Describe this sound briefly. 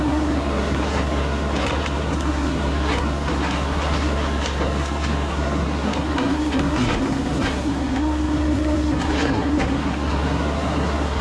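Caterpillar 312 hydraulic excavator's diesel engine running steadily under load, with frequent sharp cracks and snaps of branches as its boom and bucket push through dense brush.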